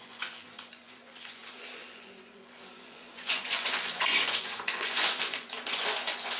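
Crinkling and rustling of packaging being handled, beginning about three seconds in as a loud, dense crackle after a quiet start with a few faint clicks.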